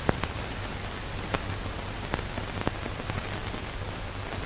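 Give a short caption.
Steady hiss with a low hum and scattered sharp clicks and pops: the surface noise of an old film soundtrack, with no other sound on it.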